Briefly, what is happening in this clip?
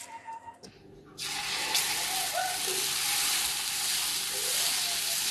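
Moong dal pesarattu batter sizzling on a hot flat dosa pan as a ladle spreads it in circles.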